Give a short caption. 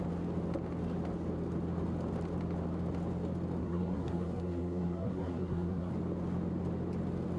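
Vehicle engine running at a steady cruise, with a low, even hum and the rumble of tyres on a graded dirt road, heard from inside the cab.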